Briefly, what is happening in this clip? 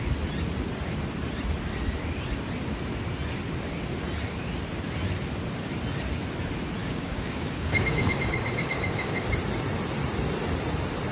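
Summer forest ambience: a steady high hiss of insects.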